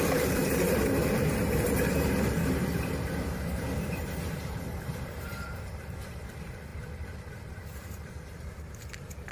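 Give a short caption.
Train hauled by a D19E diesel-electric locomotive rolling past.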